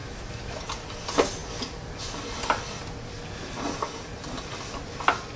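Light metallic clicks and knocks from a steel shaft coupler on an engine's output shaft as it is turned and shifted by hand to line up its key. There are three clear clicks, the loudest near the end.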